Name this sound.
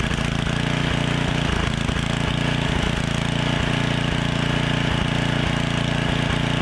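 small engine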